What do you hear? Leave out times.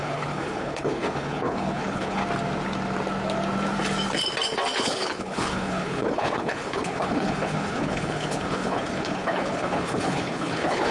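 DaDee Scorpion full-eject automated side loader's hydraulics whining as the packer panel cycles through the hopper, the pitch rising and falling. Loud clunks and clatter of metal and trash come several times.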